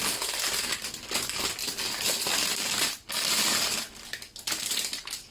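Clear plastic bag packed with small bags of diamond painting drills being handled and crinkled: uneven crackling, louder in the first half, with a brief break about three seconds in.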